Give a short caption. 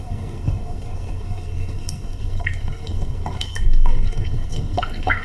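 Wire whisk beating milk, oil and vanilla in a glass bowl.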